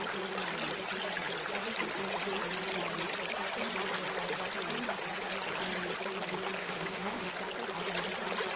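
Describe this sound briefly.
Steady running-water sound like a stream, unchanging throughout, with a faint low hum underneath that wavers slightly in pitch.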